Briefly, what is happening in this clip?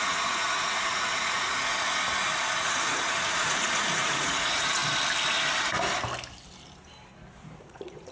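Tap running.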